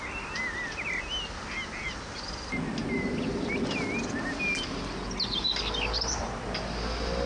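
Small birds chirping and singing in short, quick calls. A low steady rumble starts suddenly about two and a half seconds in, and faint rising tones join it near the end.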